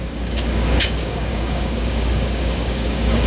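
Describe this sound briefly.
Sharp metallic clicks of a 9mm Canik TP9 Elite SC pistol being loaded and handled.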